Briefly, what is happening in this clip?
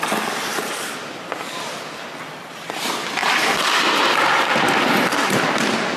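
Hockey sticks and pucks striking the ice and the goalie's gear.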